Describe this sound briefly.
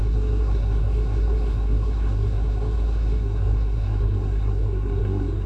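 BMW E90 328i's inline-six cold-started through a custom sport exhaust: the starter cranks briefly.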